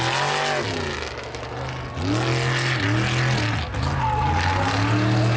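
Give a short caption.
Off-road buggy's engine revving hard at full throttle, its pitch rising and falling as it charges over a rough dirt course.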